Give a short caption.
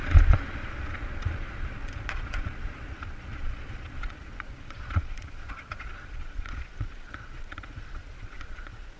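Wind buffeting the camera microphone and knobby 29er mountain-bike tyres rolling fast over a dirt trail, a loud rumble with a steady hiss.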